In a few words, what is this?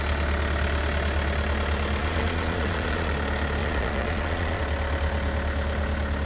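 diesel engine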